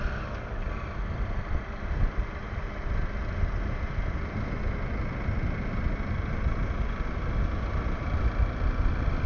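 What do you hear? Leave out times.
A motorcycle engine running on the move, with wind rushing over the microphone.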